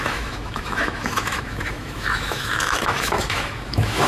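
Soft peeling and rustling of a paper sticker coming off its sticker sheet, with a few small ticks of handling around three seconds in.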